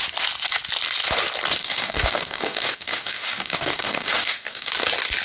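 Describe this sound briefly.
Trading card pack wrapper crinkling and rustling in the hands: a dense, irregular crackle of small rustles, typical of a card pack being handled and opened.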